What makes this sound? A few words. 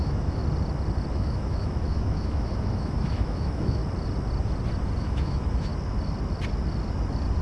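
cricket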